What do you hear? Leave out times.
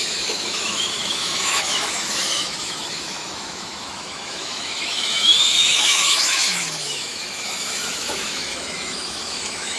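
Radio-controlled model racing trucks running laps on an asphalt track.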